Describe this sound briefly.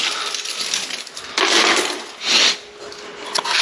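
Clear plastic packaging bags crinkling and rustling as tubular steel engine crash bars are handled and pulled out of them.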